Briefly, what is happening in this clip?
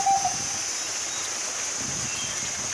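Owl calling.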